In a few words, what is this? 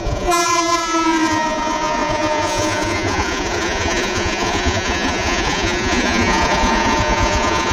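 train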